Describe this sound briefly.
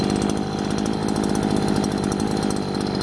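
Vito VIR43E 43 cc two-stroke petrol brushcutter running at high revs, spinning a nylon-line trimmer head through grass. The engine note holds steady.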